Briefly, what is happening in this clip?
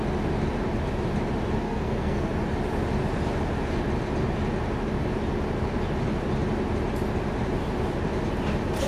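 Cummins ISL9 diesel engine of a 2011 NABI 416.15 transit bus, heard from inside the cabin near the rear, running with a steady rumble.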